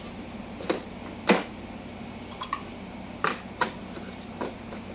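Hard plastic clicks and knocks as a pleated HEPA cartridge filter is handled and fitted onto the plastic lid of a Black+Decker wet/dry vacuum, about eight to ten sharp, irregular taps, two close together at the start and the loudest about a second in.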